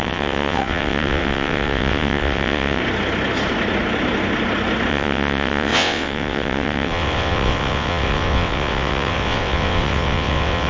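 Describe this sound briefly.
Heavy military truck's diesel engine running steadily.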